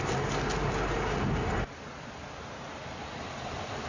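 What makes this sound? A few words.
vehicle engine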